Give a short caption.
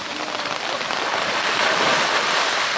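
Continuous splashing and rushing of water in a polar bear's pool, as a stream pours from a wall pipe into the pool and the bear wades through the water. The level rises and falls in surges, with one louder splash late on.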